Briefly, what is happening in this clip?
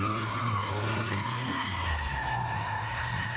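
Car doing donuts: the engine revs rise and fall again and again over continuous tyre squeal.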